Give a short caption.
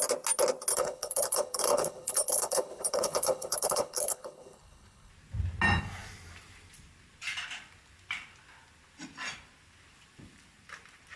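Metal parts clinking and rattling against each other and the steel workbench as a bracket and fittings are handled on an engine cylinder head.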